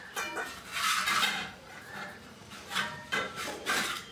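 Fingers mixing rice by hand on ceramic plates: short, irregular strokes of soft rubbing and scraping against the plate.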